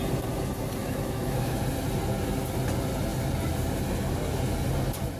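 Food sizzling on a flat-top griddle over a loud, steady mechanical hum, with no speech.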